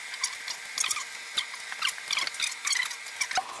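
Blankets and pillows being handled and arranged, an irregular rustling with short, scratchy crackles several times a second.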